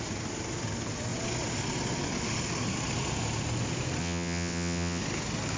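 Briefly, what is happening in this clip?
A car engine running steadily close by, a low hum under an even hiss of street noise.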